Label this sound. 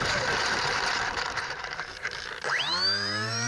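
model aircraft engine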